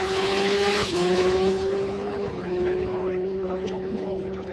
Silverstone Circuit, Towcester, United Kingdom - British Superbikes 2000 ... race two ...
British Superbikes 2000 ... race two ... one point stereo mic to minidisk ...